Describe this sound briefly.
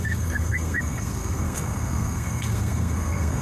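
Yard ambience: a steady high drone of insects over a low hum.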